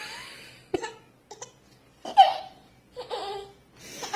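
A baby laughing in short repeated bursts, about one a second, the loudest a little over two seconds in.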